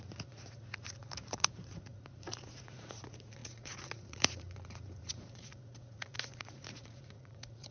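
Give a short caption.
Thick, many-layered origami paper being folded and creased by hand: scattered crinkles and short sharp crackles of stiff paper.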